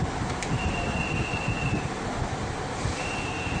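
Steady machine hum with a low, uneven rumble, and a thin high whine that comes in twice.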